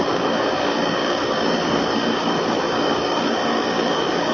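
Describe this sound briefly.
Air conditioner's rotary compressor and condenser fan running steadily while refrigerant is charged through a manifold gauge: an even mechanical hum and whir with a constant high whine.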